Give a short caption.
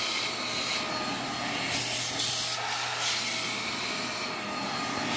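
Corded Deerma handheld vacuum cleaner running steadily, its motor hum and whine constant while the narrow crevice nozzle sucks dust from a sliding-door track; the rush of air rises and falls as the nozzle moves along.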